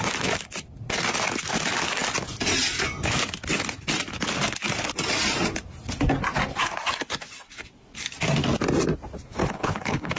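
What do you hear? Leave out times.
Plastic snack packaging crinkling and rustling as cardboard snack boxes are unwrapped and opened and small plastic snack sachets are tipped out into a pile. It comes in dense handling stretches with several short pauses.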